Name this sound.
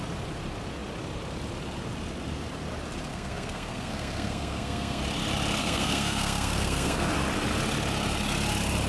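go-kart engine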